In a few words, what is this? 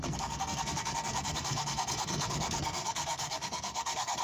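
hacksaw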